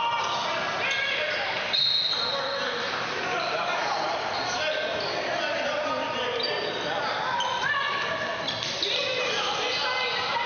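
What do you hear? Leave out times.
Indoor basketball game in a large, echoing gym: players and spectators calling out and talking over one another, with a basketball bouncing on the hardwood and short high squeaks now and then.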